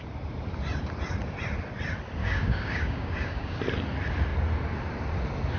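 Crows cawing, a run of short calls about every half second, over a low steady rumble, with one short thump a little under two and a half seconds in.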